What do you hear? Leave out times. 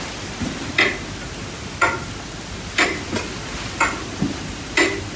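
Wall pendulum clock's open skeleton movement ticking, with its escapement giving short, faint, evenly spaced ticks.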